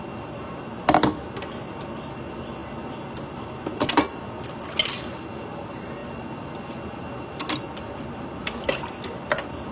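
Kitchen dishes and utensils being handled on a counter: a handful of sharp clinks and clatters, scattered irregularly, over a steady low hiss.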